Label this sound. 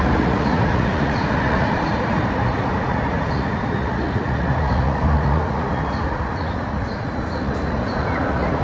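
traffic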